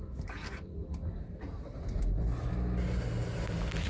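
Kia Carens' 1.5-litre petrol engine started with the push-button starter, heard from inside the cabin. It catches about two seconds in and settles into a steady idle.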